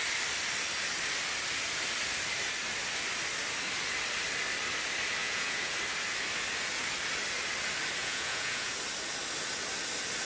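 High-pressure waterjet stream spraying from the cutting head's nozzle into the catch tank, a loud, steady hiss.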